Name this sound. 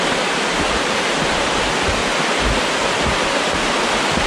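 creek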